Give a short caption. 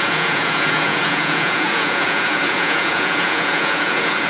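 Metal lathe running, turning a metal part.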